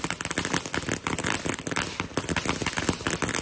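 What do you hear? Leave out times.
Ground fountain firework spraying sparks and crackling: a dense, rapid stream of small sharp pops.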